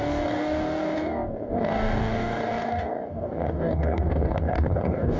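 A car engine accelerating with its pitch slowly climbing, a brief break about one and a half seconds in, then more engine tone. It is followed by a run of sharp crackles and pops, and near the end a sudden steady hiss like static starts.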